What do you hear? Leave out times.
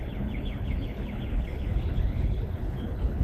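Freight train's boxcars rolling by at a distance: a low rumble that grows steadily louder.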